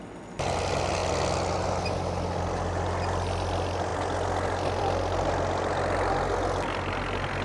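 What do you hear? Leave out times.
Vintage farm tractor engines running steadily as they pull ploughs, with a deep hum. The sound changes abruptly several times as one tractor's engine gives way to another's.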